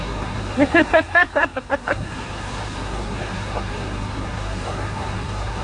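A person laughing in a quick run of short bursts about a second in, over the steady low hum of the sailboat's engine and water rushing along the hull as it motors ahead.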